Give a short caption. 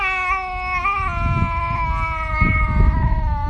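A cat yowling in long, drawn-out meows.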